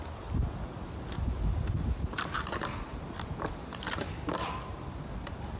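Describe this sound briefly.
Sharp knocks and clacks of a snowboard striking the frozen lake's ice.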